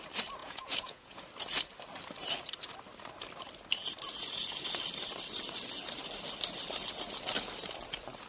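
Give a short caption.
Ice climbing heard close up: scattered scraping, crunching and small knocks of ice tools and crampons on waterfall ice.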